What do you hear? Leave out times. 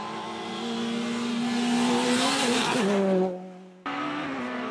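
Rally car engines under hard acceleration. The pitch climbs through each gear and drops at each shift. The sound swells loud several times as cars come past and breaks off abruptly between passes.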